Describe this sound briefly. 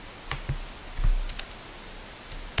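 Three sharp clicks of a computer mouse, spaced irregularly, with a few fainter clicks and soft low bumps between them.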